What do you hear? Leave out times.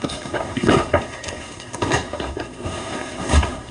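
Scattered soft knocks and rustles, four or five in all, with quiet room noise between.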